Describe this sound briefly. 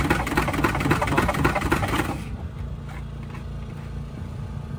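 Electric kakigori shaved-ice machine running as it shaves ice into a cup.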